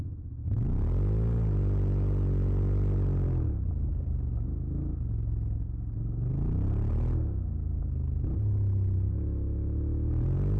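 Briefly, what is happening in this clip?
Honda X-ADV 750's parallel-twin engine on the move over a gravel track, its pitch rising and falling several times as the throttle is opened and eased. Tyres crunch on loose gravel underneath.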